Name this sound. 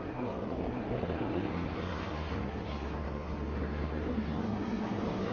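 vehicle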